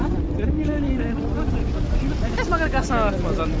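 Steady low rumble of a car running, heard through an open window, with a person talking briefly a little past the middle.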